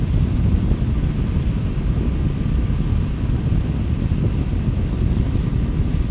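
2018 Triumph Bonneville T120's 1200 cc parallel-twin engine running steadily at cruising speed, heard from the rider's seat mixed with wind rush over the microphone.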